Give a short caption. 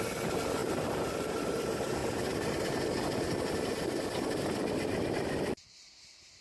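Homemade electric kart's 1000 W 48 V DC motor and chain drive whining at speed, heard onboard.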